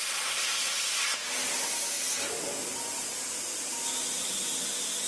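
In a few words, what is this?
plasma cutter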